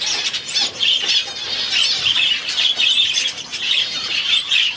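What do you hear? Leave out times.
Parrot finches calling.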